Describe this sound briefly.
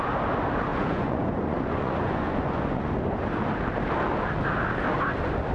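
Strong wind rushing and buffeting over the microphone of a pole-held action camera during a parasail flight, a loud steady roar of air.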